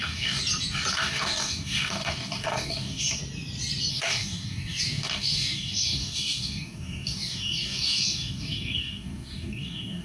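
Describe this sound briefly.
Birds chirping continually in the background. Plastic toy pieces click and clatter as they are handled.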